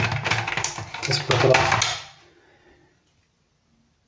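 A man speaking briefly, then near silence for the last second or so.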